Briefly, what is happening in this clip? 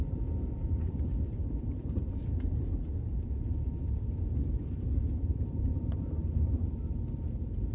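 Airliner cabin noise on landing: a steady drone of jet engines and airflow with a few held tones.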